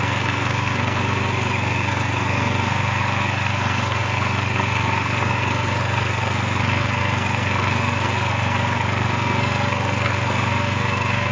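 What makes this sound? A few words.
small engine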